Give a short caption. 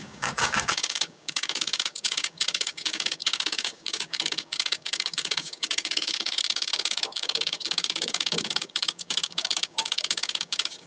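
A barbed felting needle stabbing rapidly and repeatedly through loose wool roving into a foam pad, quick even strokes that firm the fibres into a flat felt shape.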